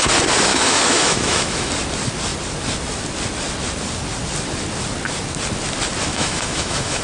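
Rustling of a winter jacket as the arm moves, with a few sharp clicks about a third of half a second in, stopping after about a second and a half; then a quiet steady outdoor hush with a couple of faint ticks.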